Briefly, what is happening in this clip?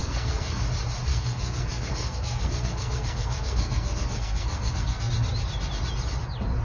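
Thumb and fingers rubbing over a decal's paper transfer masking on a metal tool box lid, pressing the decal down onto the paint.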